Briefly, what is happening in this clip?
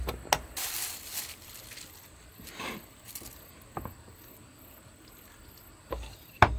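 Small glass jars with metal screw caps clinking and knocking as they are lifted from and set back into a wooden box, with scattered knocks on the wooden counter, over a steady chirping of crickets.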